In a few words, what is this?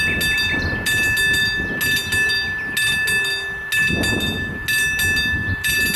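crossing bell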